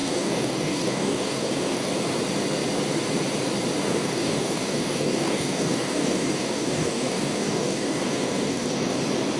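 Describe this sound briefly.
Cabin noise of a Learjet on approach.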